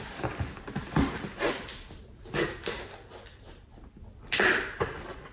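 Packaging handled by hand as a box is opened: irregular rustles, scrapes and light knocks of paper and cardboard, with a louder, sharper rustle about four and a half seconds in.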